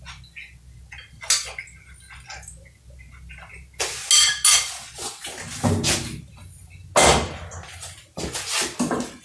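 A metal spoon clinking against a ceramic bowl while eating: scattered sharp clinks, the loudest pair about halfway through. Near the end, dishes and utensils clatter at the stove.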